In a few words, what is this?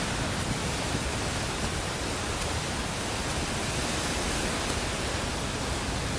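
waterfall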